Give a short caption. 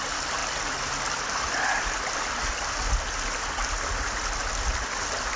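Small rocky creek flowing over stones: a steady rush of water.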